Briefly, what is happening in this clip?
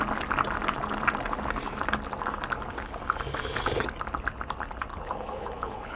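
Spooning hot kimchi stew broth.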